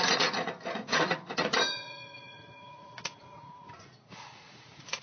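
Metal cooking lid of a wood stove being lifted off with a lid-lifter hook, scraping and clanking against the stovetop, then set down with a sharp clank that rings on for about two seconds.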